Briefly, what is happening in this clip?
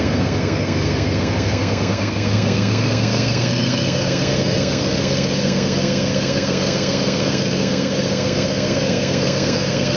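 Yakovlev aerobatic plane's M-14P nine-cylinder radial engine idling as it sits and taxis slowly, with the propeller turning.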